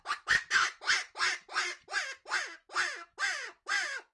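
Dog Soldier Legend 2J "low jack" predator hand call blown as a rapid series of low, gravelly, raspy cries, about three a second, each falling in pitch. It imitates a jackrabbit in distress, used to call in coyotes.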